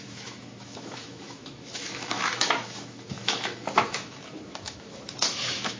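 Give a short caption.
Photographs and paper being handled: irregular rustles, scrapes and small knocks, some sharp, over a steady low hum.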